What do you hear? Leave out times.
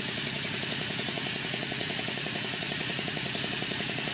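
A faint engine idling steadily in the background: a fast, even throb over a low hum, with a high hiss above it.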